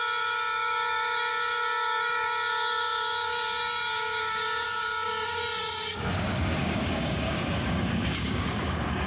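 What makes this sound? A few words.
train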